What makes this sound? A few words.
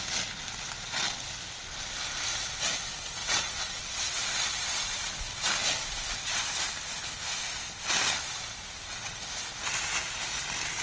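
sickle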